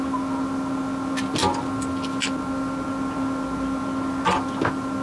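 A few faint, short taps and rustles from hands and a soldering iron working on a small circuit board, over a steady low electrical hum.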